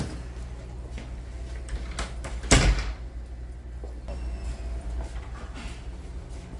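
A door thumps shut about two and a half seconds in, with a few lighter knocks before it and a steady low hum underneath.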